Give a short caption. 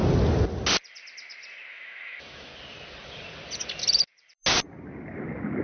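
Sound-design ambiences cut apart by short harsh bursts of noise. A low wind-like rush gives way to near quiet with a few faint high chirps.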